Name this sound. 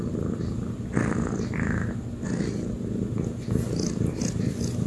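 cat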